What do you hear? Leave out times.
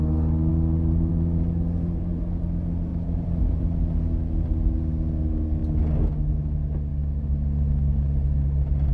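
Chevrolet Chevette's four-cylinder engine heard from inside the cabin under way.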